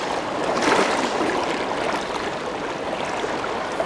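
Fast-flowing river water rushing steadily past over a shallow rocky bed, with a slight swell about a second in.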